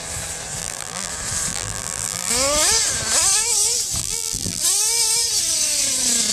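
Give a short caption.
Novarossi 28-7 .28 nitro engine of an Ofna Titan RC monster truck, revving up and down as the truck drives.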